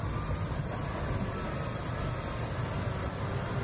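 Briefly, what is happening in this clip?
Heavy construction machinery running, with a wheel loader's diesel engine as the main source: a steady low rumble under a high whine that wavers up and down in pitch.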